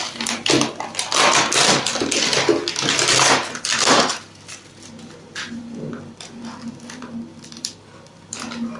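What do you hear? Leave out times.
Foil and plastic packaging crinkling and rustling in irregular bursts, with knocks and clatter from a metal cake tin and the cake being handled.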